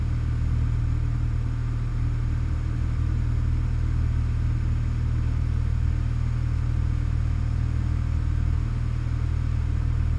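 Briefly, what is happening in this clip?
Single-engine light aircraft's piston engine and propeller droning steadily in flight, heard from inside the cabin.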